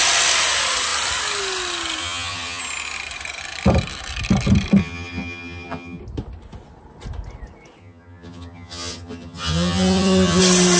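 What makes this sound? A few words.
angle grinder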